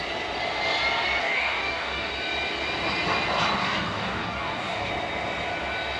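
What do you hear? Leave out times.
Diesel locomotive hauling a train of ore wagons slowly past, a steady low rumble from the engine and rolling wheels with several high, slightly gliding whining tones over it.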